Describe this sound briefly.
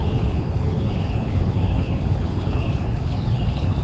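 Outdoor ambience.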